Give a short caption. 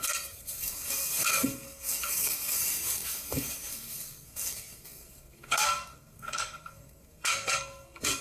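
Loose gaming-chair parts, plastic casters and metal hardware, knocking and clinking together as they are handled, with plastic wrapping crinkling.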